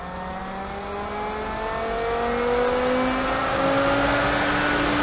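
1.5 horsepower Pentair variable-speed pool pump motor ramping up to its maximum speed of 3,450 RPM: a whine that rises steadily in pitch and grows louder over about five seconds, then levels off near the end.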